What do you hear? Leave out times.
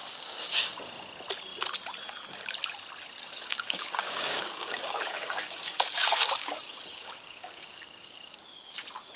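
Kayak paddle strokes splashing and dripping in shallow river water.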